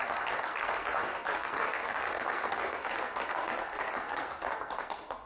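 Audience applauding: many hands clapping in a dense, steady patter that fades near the end.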